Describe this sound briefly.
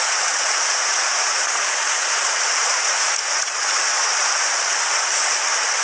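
Headwater mountain stream running over small cascades among boulders.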